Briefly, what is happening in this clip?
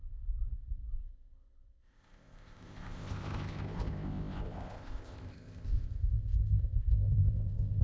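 A vehicle drives past on a wet ice road.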